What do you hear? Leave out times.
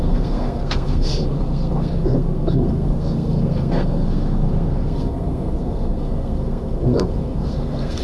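Street noise: a steady low rumble of traffic, with indistinct voices and a few small clicks from people walking past.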